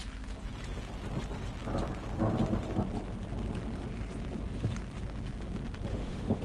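Heavy rain falling steadily, with scattered drop ticks, and a low rumble of thunder that swells about one and a half seconds in and dies away a second later.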